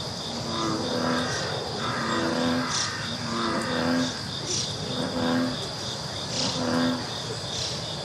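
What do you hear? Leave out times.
A steady chorus of trilling insects.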